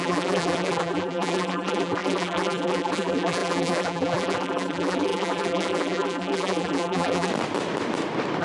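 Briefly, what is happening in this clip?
Fireworks display: a dense, unbroken run of bangs and crackles from shells bursting overhead. There are two short lulls late on.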